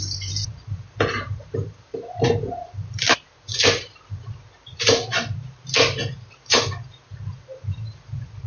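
Cleaver chopping green and red chillies on a plastic cutting board: about eight sharp, irregularly spaced chops.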